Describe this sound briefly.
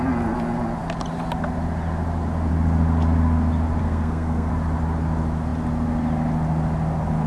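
A steady low engine hum, like a motor vehicle running, with a few faint clicks.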